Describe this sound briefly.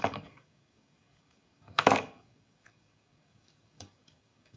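Hands handling small circuit parts and wire on a tabletop.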